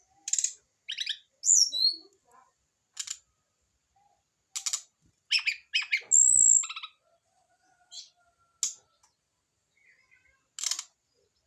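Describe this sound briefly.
Brown-chested jungle flycatcher calling.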